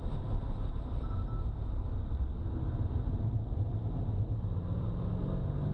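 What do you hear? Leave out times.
BMW F90 M5's twin-turbo 4.4-litre V8 under hard acceleration, its pitch climbing through the revs in several long pulls. Brief breaks come where it changes gear.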